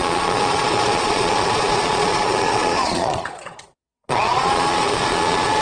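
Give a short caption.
Countertop blender motor running loud at high speed.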